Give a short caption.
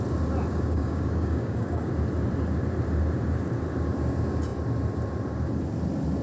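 Indistinct voices over a steady, loud background hum.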